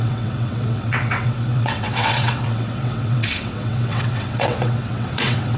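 A plastic food tub of cereal and its lid being handled: scattered light rustles and clatters, with one sharp click a little over five seconds in. A low steady hum runs underneath.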